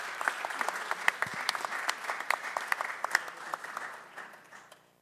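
Audience applauding, the clapping dying away a little past four and a half seconds in.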